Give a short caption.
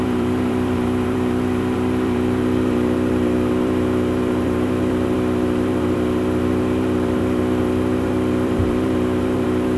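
Steady electrical hum with several fixed tones over a faint hiss.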